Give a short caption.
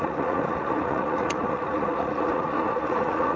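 Road bicycle rolling at about 24 mph in a pack.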